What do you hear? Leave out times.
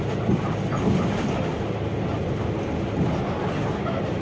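Higer KLQ6930G city bus heard from inside while driving: steady engine hum and road noise with cabin rattles.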